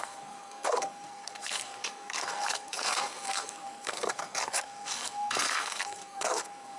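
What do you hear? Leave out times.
Hand digging in dry, gravelly dirt: irregular scrapes and rasps of a pick and a plastic scoop cutting and tossing soil. Under them runs the steady single tone of the Minelab gold detector.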